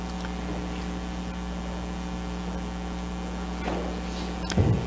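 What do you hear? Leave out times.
Steady electrical mains hum in the sound system.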